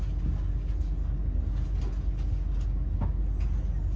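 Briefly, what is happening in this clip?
Steady low hum and rumble inside an LNER Azuma train carriage standing at a platform.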